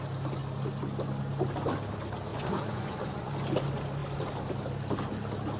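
Outboard motor running steadily at trolling speed, a low even hum, with water splashing and slapping at the stern in irregular short splashes.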